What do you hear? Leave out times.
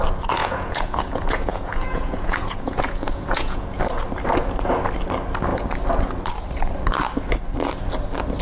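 Close-miked biting and chewing of frozen basil seed ice, each bite a sharp crunch of ice between the teeth.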